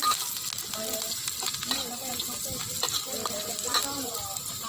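Sliced shallots, garlic and dried anchovies sizzling in hot oil in a wok, with a metal spatula scraping and clinking against the pan as they are stirred.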